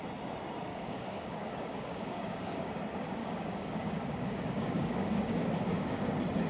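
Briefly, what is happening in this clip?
Freight train hauled by an EF510 electric locomotive running through at speed.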